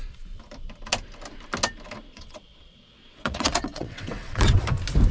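Clicks, knocks and key jangles of a semi-truck cab's key and door being handled, with no engine sound because the battery switch is still off. The handling goes quiet briefly, then picks up again with a run of knocks.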